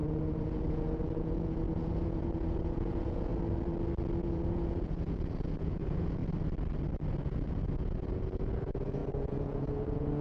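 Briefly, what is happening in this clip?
A vehicle engine running at speed under steady wind and road noise. Its note climbs slowly in several stretches.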